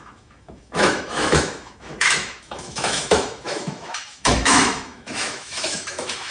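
A cardboard shipping box being opened by hand: its tape and flaps are pulled and torn in a string of short ripping, rustling scrapes. A dull thump comes past the middle.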